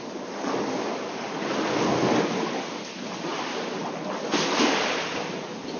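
Small sea waves lapping and sloshing inside a sea cave, with a louder surge about two seconds in and another near five seconds.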